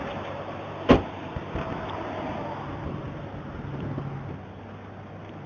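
Steady vehicle noise with a low hum, broken by a single sharp thump about a second in; the noise grows quieter about four and a half seconds in.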